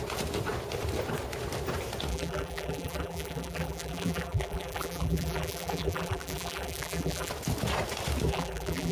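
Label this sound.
horse hooves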